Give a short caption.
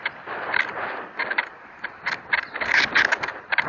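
Irregular rapid clicking and rattling picked up by a model rocket's onboard camera as the rocket comes down, the camera and airframe knocking about in flight.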